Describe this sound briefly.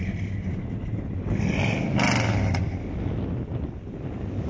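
1967 Chevelle SS's 454 cubic-inch big-block V8 revved again and again while parked.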